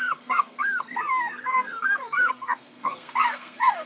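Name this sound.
puppy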